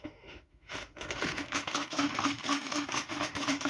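Coins rattling inside a toy piggy bank as it is shaken: a rapid run of clinks starting about a second in.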